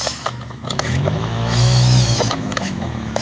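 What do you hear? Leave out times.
Modified WPL C24 RC truck's electric motor and transfer case whining in on-and-off bursts as it is driven through snow, with many short creaks and clicks of crunching snow.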